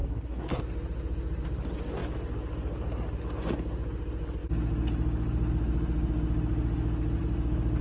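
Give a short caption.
A sailboat's inboard engine running steadily under way, a low droning hum with water and wind noise over it and a few light knocks.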